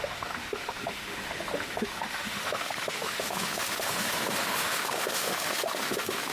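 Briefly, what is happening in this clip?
Liquid poured in a thin stream from a pitcher onto a turkey in a large pot of hot oil, bubbling and crackling as it frying-sizzles.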